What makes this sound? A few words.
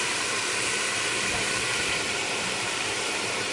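frying food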